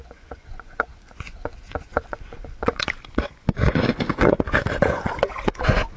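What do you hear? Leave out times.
Light clicks and knocks of handling.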